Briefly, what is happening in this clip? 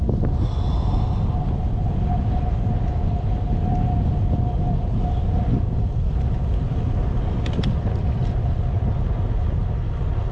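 Wind buffeting the microphone of a camera carried on a moving bicycle, a loud, steady low rumble.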